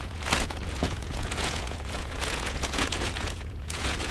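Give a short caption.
Crinkling and rustling of a silver plastic package as it is handled and pulled open, in many small irregular crackles. A steady low hum runs underneath.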